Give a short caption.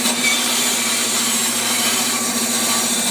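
Bandsaw running steadily, its blade cutting through a thick chestnut slab: a constant motor hum under the cutting noise.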